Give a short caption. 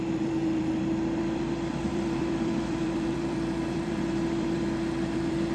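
Billy Goat P2000 walk-behind leaf blower running steadily: an engine-and-fan drone with one strong steady pitch, growing gradually louder as the blower comes closer.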